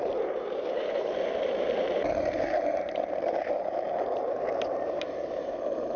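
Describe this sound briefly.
Skateboard wheels rolling steadily over asphalt, a continuous loud rolling noise with a few faint clicks.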